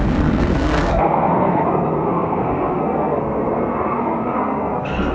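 Jet engine noise of a twin-engined Eurofighter 2000 fighter in flight: a steady rush that turns duller about half a second in, when the high end drops away.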